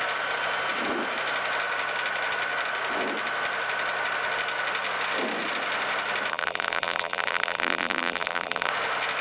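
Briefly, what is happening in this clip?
Diamond DA40's single piston engine and propeller droning steadily inside the cockpit on final approach, with a steady high whine running through it.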